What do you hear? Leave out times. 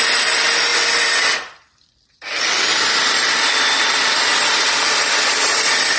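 Corded electric hedge trimmer running at full speed with a steady whine as it trims a tall conifer.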